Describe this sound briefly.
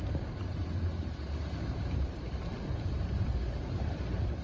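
Heavy rain pelting a car's windshield and roof, heard from inside the cabin over a steady low rumble of the moving car.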